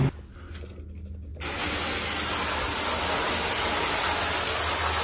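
Steady hiss of running water, starting about a second in after a brief quiet gap.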